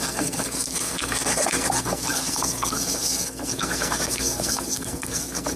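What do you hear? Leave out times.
Tissue dampened with hand sanitizer rubbing back and forth on a tablet's glass screen: an irregular scrubbing hiss with a few short high squeaks, as Sharpie marks are wiped off.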